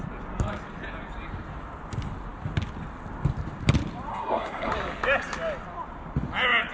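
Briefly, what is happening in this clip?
Small-sided football being played on artificial turf: scattered sharp thuds of the ball being kicked and players' shouts.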